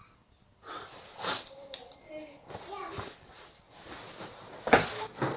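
A drowsy man waking in bed: wordless groans and heavy breaths, a breathy exhale about a second in, then low moaning. Near the end there is a sharp knock.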